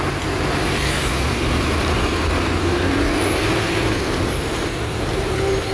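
Steady road traffic noise: a low hum of passing cars.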